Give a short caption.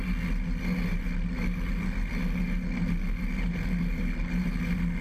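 Recumbent trike rolling along a concrete trail: steady tyre and drivetrain rumble with a constant hum and wind on the microphone.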